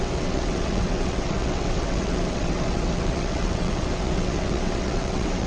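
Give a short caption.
Steady cabin drone inside a 35-foot Gillig trolley-replica hybrid bus: drivetrain and road noise with a low hum.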